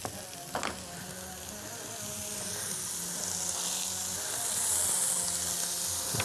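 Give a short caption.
Salmon fillets sizzling on an electric grill pan.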